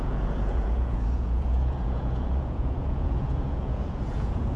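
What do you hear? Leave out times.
Road traffic on a busy multi-lane street.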